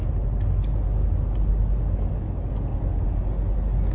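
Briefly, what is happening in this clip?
Close-up eating sounds.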